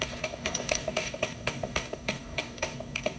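Long acrylic fingernails clicking and tapping while handling a press-on nail tip: a rapid, faint run of light clicks, about five or six a second, with a louder tap about half a second in and another near the end.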